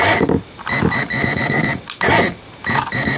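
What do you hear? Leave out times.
Lego Power Functions electric motor whirring in short runs with a steady high whine, started, stopped and stepped through speeds from the speed remote. Sharp plastic clicks from the remote's dial and stop button fall between the runs.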